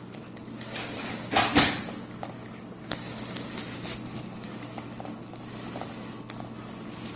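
Puppy chewing and licking a chunk of orange: wet, squishy mouth noises and scattered small clicks, with one louder burst about one and a half seconds in.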